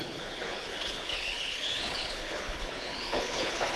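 Electric RC cars running on a turf track: a faint wavering motor and gear whine over a steady noise, with a few light clicks a little after three seconds.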